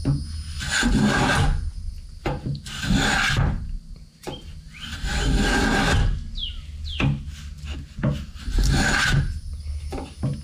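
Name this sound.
hand plane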